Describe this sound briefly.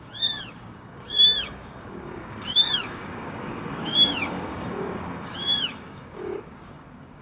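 Kittens and cats meowing.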